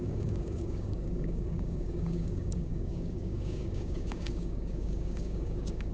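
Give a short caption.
A four-wheel drive's engine and tyres heard from inside the cab on a sandy track.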